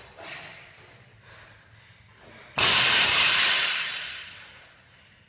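Loaded barbell with bumper plates dropped onto a rubber gym mat about two and a half seconds in: a loud crash, a second bounce half a second later, then the noise dies away over about a second and a half. A smaller thud comes about half a second in.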